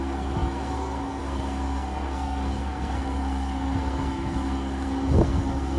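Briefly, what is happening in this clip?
An engine running steadily at an even pitch.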